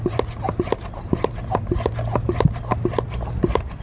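Hand-pump pressure sprayer being pumped to build pressure in its tank, the plastic plunger clicking with each stroke, about four clicks a second. It is being worked until it gets too hard to pump.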